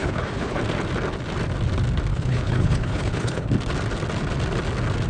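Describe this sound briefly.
Heavy rain pattering on a car's roof and windscreen, heard from inside the cabin during a thunderstorm, with a steady low rumble underneath.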